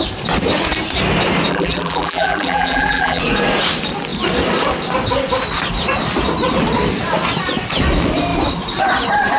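Farmyard chickens clucking, with a rooster crowing twice.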